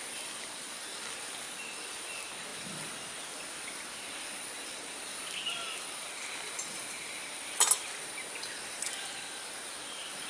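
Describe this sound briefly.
Steady high-pitched insect drone with scattered faint bird chirps, broken by a few sharp clicks.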